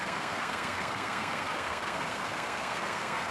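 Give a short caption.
Water from a small cascade pouring off a rocky bank into a shallow, clear stream, giving a steady, unbroken splashing and rushing.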